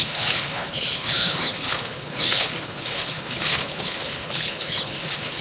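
Hand broom of dry grass stems sweeping leaves and dirt across bare earth ground, in short scratchy strokes about every half second.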